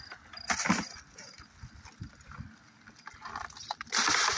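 Water splashing and sloshing in a plastic bucket as crabs are lifted out by hand, with a wet plastic bag rustling: one short splash about a second in, then quiet handling, then a louder run of splashing and crinkling near the end.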